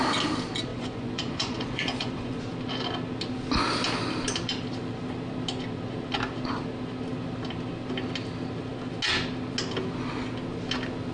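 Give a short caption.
Small metal parts clicking and clinking as a carburetor and its throttle linkage are handled and fitted onto a small engine, with scattered sharp clicks, a few of them louder.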